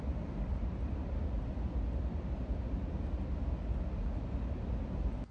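Steady low rumble of a moving vehicle heard from inside, with a constant noise haze over it. It cuts off abruptly about five seconds in.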